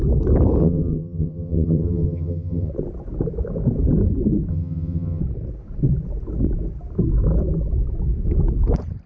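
Muffled, low rumbling and gurgling of water moving around a camera held underwater, with a brief splash near the end as it breaks the surface.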